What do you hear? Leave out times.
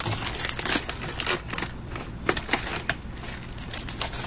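Plastic food packaging crinkling and rustling as it is handled and opened, with many irregular crackles.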